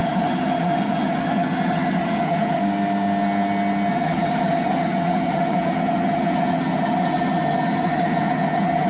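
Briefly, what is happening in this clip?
Beko WMP511 washing machine running in its third rinse-and-spin stage, its motor giving a steady, unbroken whine at constant pitch.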